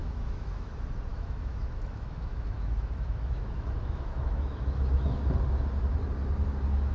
all the mornings of the ... - mar 8 2013 fri
8 March, ~08:00